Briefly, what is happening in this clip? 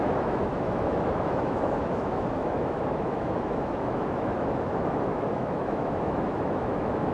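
Steady rushing white noise with slow, gentle swells in level.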